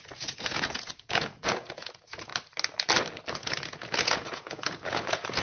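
Irregular crinkling and rustling close to the microphone.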